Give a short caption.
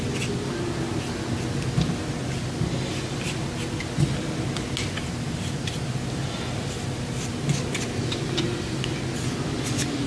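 Paintbrush bristles stroking paint onto a cardboard egg-carton cup: faint scratchy strokes with a few small clicks from handling the carton, over a low steady room hum.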